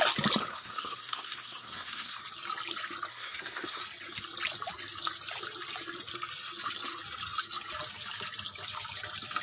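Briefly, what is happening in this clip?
Water steadily bubbling and trickling in a black tank pond, where an air line feeds bubbles into the water.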